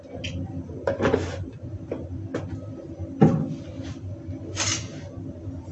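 Scattered kitchen handling sounds around a kadhai: a few sharp knocks and clicks, the loudest a thump about three seconds in, and a short hiss a little later, over a low steady hum.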